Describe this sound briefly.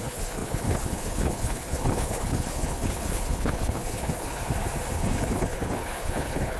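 TLK passenger train coach running along the line, its wheels clattering over rail joints in irregular knocks over a steady rolling rumble, heard from an open window.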